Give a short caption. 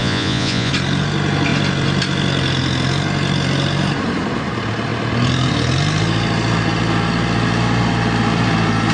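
Kubota tractor's diesel engine working while its front blade pushes and levels dirt. The engine speed drops and picks up again several times, with steady stretches between.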